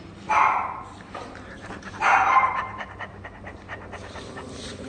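Yorkshire terrier making two short, breathy sounds about a second and a half apart, followed by faint ticking.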